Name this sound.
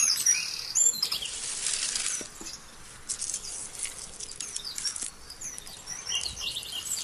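birds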